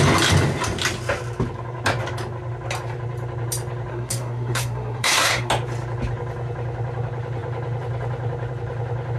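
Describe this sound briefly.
Sutton outsole stitching machine running and sewing a rubber half sole to a leather welt, a loud rapid rhythmic clatter of stitch strokes.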